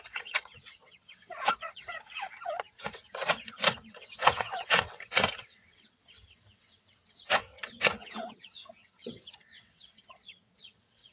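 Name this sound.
francolin chicks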